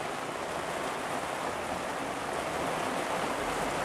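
Heavy rain falling and splashing on the street and pavement, a steady hiss; a low rumble comes in near the end.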